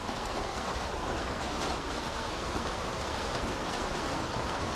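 Steady rain falling on city streets: an even hiss of rain with a constant low rumble underneath.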